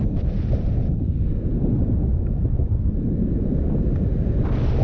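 Wind buffeting the microphone of a camera held out on a stick in paraglider flight: a loud, steady low rumble, with brief hissing gusts near the start and near the end.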